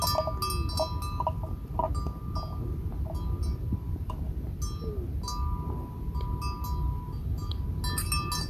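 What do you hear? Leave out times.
A bell hung on a grazing water buffalo clanking unevenly as the animal moves its head.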